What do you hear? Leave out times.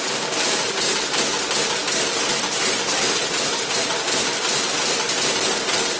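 Three-axis toilet brush tufting machine running.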